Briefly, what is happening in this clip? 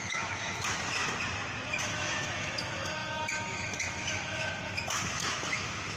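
Badminton rally: a quick, irregular series of sharp racket-on-shuttlecock hits traded back and forth, with short high squeaks of court shoes on the hall floor over a steady hall background.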